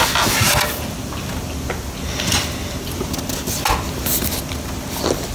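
A handful of light, scattered clicks and taps from a plastic salad-dressing squeeze bottle and a plastic food container being handled, the sharpest about three and a half seconds in.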